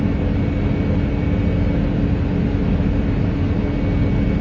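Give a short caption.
Airbus A220 airliner taxiing, its jet engines running steadily at low power, heard as a deep rumble with a steady hum.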